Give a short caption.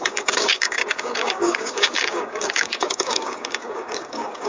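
A utility knife cutting into a plastic bucket, with irregular sharp clicks and scrapes as the blade works through the plastic and the bucket is turned in the hands.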